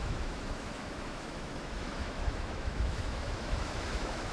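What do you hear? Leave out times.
Small ocean waves washing onto a beach.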